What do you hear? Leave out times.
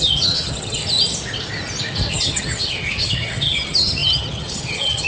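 Many birds chirping and singing at once in a dense, continuous chorus of short high chirps.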